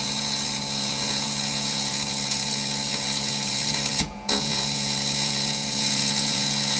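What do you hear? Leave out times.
AC TIG welding arc on aluminium from a Fronius MagicWave 2200: a steady buzzing hum with a strong hiss.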